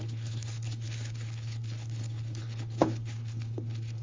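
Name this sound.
handling noise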